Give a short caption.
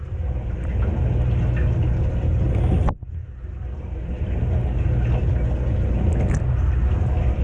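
Kenmore dishwasher's wash pump running with water spraying from the bottom wash arm, heard from inside the tub.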